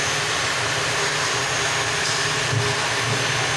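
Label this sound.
machine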